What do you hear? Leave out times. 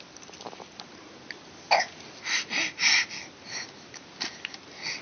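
Baby's excited breathy panting.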